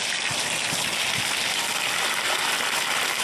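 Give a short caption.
Water running from a garden hose, a steady gushing hiss.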